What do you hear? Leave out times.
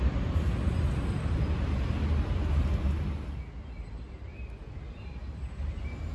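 Outdoor background noise.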